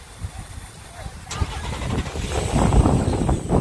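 A car engine running, growing louder from about one and a half seconds in, just after a short click.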